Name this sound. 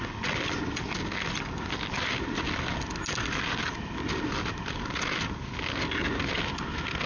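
footsteps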